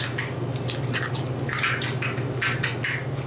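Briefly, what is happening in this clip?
Butcher's knife cutting through the meat and sinew of a hanging beef hindquarter's shank, in a quick, irregular run of short scraping strokes. A steady low hum runs underneath.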